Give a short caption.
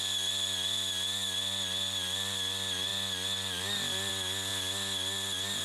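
Small engine of a CY80 foldable mini power tiller running steadily as its rotary tilling blades work the soil, the engine note wavering slightly up and down under the changing load.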